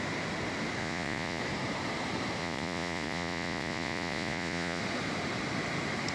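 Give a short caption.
A large waterfall in spate after heavy rain, a heavy flow of muddy water falling into a gorge, making a steady, unbroken rush.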